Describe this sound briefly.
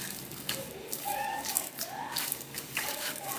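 A hand squishing fish pieces in a wet spice paste in a plastic bowl: irregular soft squelches and clicks as the fish is kneaded into the masala.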